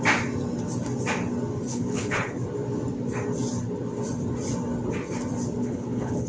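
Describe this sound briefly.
Plastic-sleeved trading cards being flipped through by hand, one at a time, giving short irregular swishes and clicks as the sleeves slide over each other. A steady low hum runs underneath.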